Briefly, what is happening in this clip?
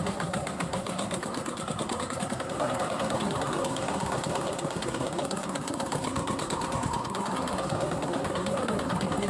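Single-cylinder 15 PS tractor engine running steadily, with a fast regular train of firing beats.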